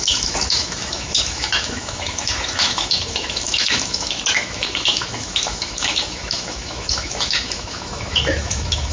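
Spinach-and-urad-dal vadas deep-frying in hot oil: a quiet sizzle with many irregular crackles and pops.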